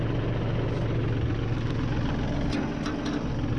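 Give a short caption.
Kubota compact tractor's diesel engine running steadily.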